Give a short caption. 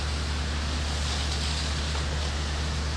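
Hose nozzle spraying a steady stream of water, a continuous hiss, over the constant low drone of a fire engine's pump engine running.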